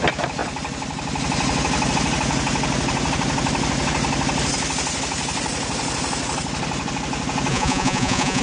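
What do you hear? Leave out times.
Homemade band sawmill running and sawing a teak log into planks: a steady, loud machine drone with the blade cutting through the wood. The sound shifts in character several times.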